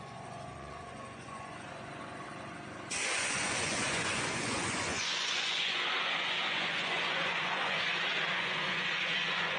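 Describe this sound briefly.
500-bar high-pressure wet abrasive blasting jet of water and copper slag.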